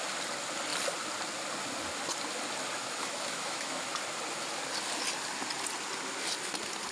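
Shallow stream running steadily over rocks, with a few light clicks now and then.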